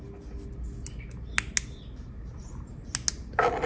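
Small flashlight's push-button switch clicking, two quick clicks about a second in and two more about three seconds in, as the light is switched on and off.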